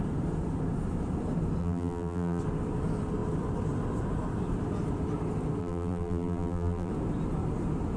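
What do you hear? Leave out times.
Steady cabin noise of an Airbus A319 in cruise, heard from a window seat over the wing: a constant rushing noise of engines and airflow, with a steady mid-pitched hum running under it.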